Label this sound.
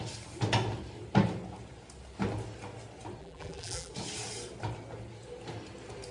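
stirring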